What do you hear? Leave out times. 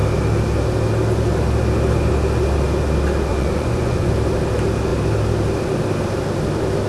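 Air-conditioner condenser fan running with a steady low hum, under a continuous high-pitched cricket trill.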